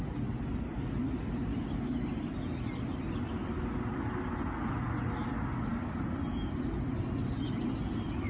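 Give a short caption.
Steady low rumble of distant diesel locomotives, swelling and fading.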